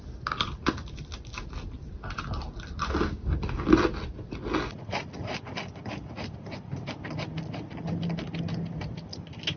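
Crunching and chewing of a caramelized puff-pastry palmier biscuit, a quiet run of many small crisp crunches.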